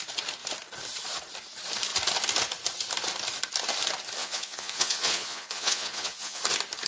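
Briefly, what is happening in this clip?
Freezer paper crinkling and rustling as it is rolled up around a log of candy.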